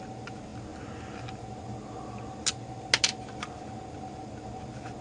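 A few sharp clicks and taps of a metal pick and spudger working at the black plastic case of a Duracell NiMH battery charger as it is pried open, the loudest three coming close together about three seconds in.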